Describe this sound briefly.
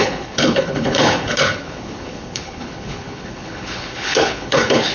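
Scattered metal clicks and clinks of a screwdriver and screws against a desktop PC's steel case as the power supply's mounting screws are taken out, in two short clusters with a lull between.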